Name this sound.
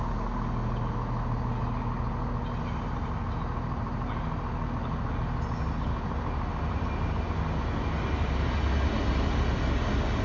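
locomotive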